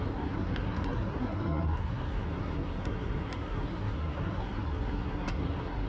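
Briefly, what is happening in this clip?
Steady road and engine noise heard from inside a car's cabin while it drives at highway speed, a continuous low rumble.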